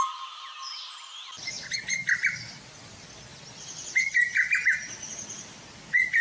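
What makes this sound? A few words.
cuckoo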